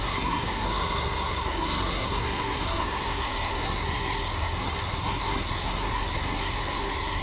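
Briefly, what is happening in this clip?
A vehicle engine running steadily at low revs.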